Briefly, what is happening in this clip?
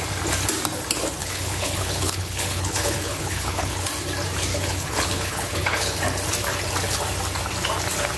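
Pot of vegetable stew boiling in an aluminium pot on a gas burner, bubbling steadily, stirred now and then with a metal ladle that gives small clinks.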